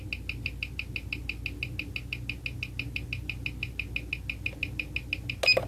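Mechanical watch movement, the Seiko SARB035's 6R15 automatic calibre, ticking fast and evenly at about six beats a second while clamped on a timegrapher for a rate test. The ticking cuts off about five and a half seconds in, with a short knock as the watch in its holder is handled.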